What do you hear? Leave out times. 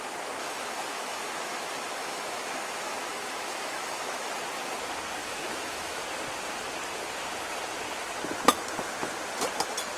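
A stream flowing steadily, a constant rushing hiss.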